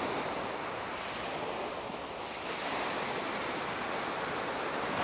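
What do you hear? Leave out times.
Small waves breaking and washing up a sandy shore.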